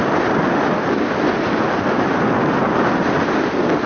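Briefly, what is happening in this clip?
Wind rushing over an action camera's microphone during a downhill ski run, a steady loud roar mixed with the hiss of skis sliding on packed snow.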